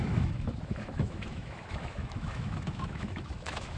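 Wind buffeting the microphone and seawater rushing and splashing along the hull of a small outrigger boat under way, with no engine running. A couple of sharp knocks come near the end.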